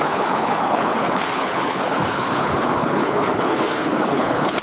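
Ice hockey play on an indoor rink: skate blades scraping and carving the ice, with a few stick or puck clacks, making a steady loud hiss. It drops out briefly near the end.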